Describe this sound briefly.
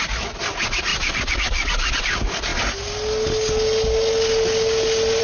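Hand brush scrubbing a fabric van seat in quick back-and-forth strokes.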